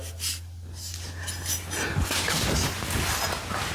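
A hand brush sweeping sawdust on a concrete floor, in scattered scratchy strokes starting about halfway, after a quieter stretch with a low steady hum.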